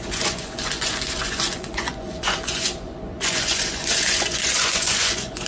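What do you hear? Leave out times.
Small plastic bags of diamond-painting drills crinkling and crackling as they are handled and grouped, almost without pause.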